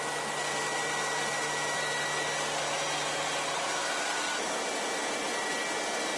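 Steady drone of a C-2 Greyhound's twin turboprop engines heard inside the cockpit in flight: a dense, even hiss with a few faint steady tones. A low hum under it drops out about three and a half seconds in.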